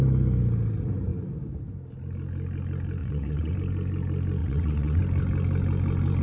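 Dodge Challenger Hellcat's 6.2-litre supercharged V8 through a near-straight-through exhaust (high-flow cats, mid mufflers, rear mufflers and resonators deleted). It starts with a short rev that falls back down, then settles into a steady idle.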